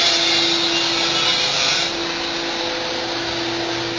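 Steady drone of welding-shop machinery with a constant electrical hum. A brighter hiss sits over it for the first two seconds, then drops back to the steady drone.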